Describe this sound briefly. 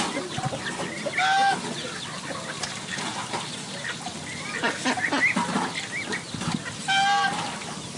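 A mixed flock of farmyard ducks, chickens and geese calling on and off. The calls come singly and in short runs.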